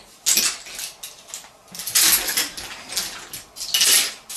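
Wooden toy train track pieces and small plastic toy cars clattering as they are handled and pushed aside, in a few separate bursts about half a second, two seconds and four seconds in, the one near two seconds the loudest.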